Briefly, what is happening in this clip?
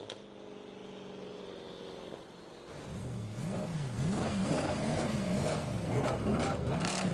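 Mercedes-AMG car engine revving and accelerating hard, its pitch climbing and dropping again and again with each blip and gear change.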